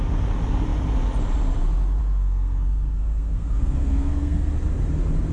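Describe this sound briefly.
A car driving: a steady low rumble of engine and road noise, with wind buffeting the microphone.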